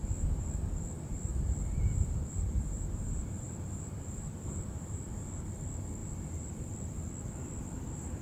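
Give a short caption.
A steady, high-pitched insect chorus over the low rumble of wind buffeting the microphone.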